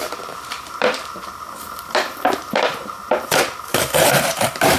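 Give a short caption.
The lid of an instant ramen bowl being peeled off and the plastic seasoning packets inside crinkling as they are handled, in several bursts of crackling with pauses between, over a faint steady hum.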